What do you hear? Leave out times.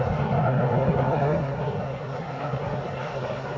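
Diesel freight train hauling double-stack container cars.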